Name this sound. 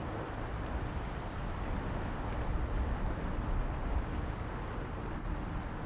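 otter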